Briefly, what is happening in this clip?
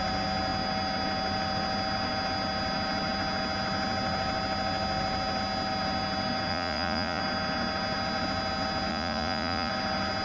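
A steady, unchanging hum and hiss with several constant whining tones layered in it.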